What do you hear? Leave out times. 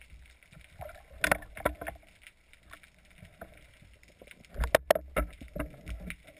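Water sloshing and splashing heard muffled through a GoPro's waterproof housing at the sea surface, with scattered knocks.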